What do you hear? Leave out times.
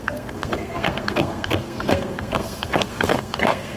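Metal palette knife tapping and scraping cold wax and oil paint onto a painting panel.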